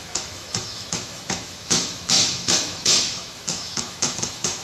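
Hands patting and pressing shortbread dough into a fluted metal tart tin, making a run of light taps about two to three a second, the loudest a little after two and three seconds in.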